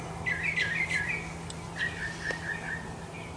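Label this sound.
bird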